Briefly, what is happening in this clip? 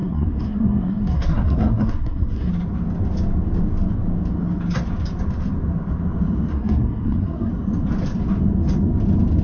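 Tram's steady low rumble.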